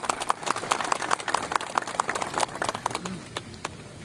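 Crowd applauding: a round of many hands clapping that thins out and dies away near the end.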